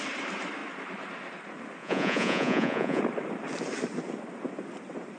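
Storm ambience: a steady rush of wind and rain, growing louder about two seconds in.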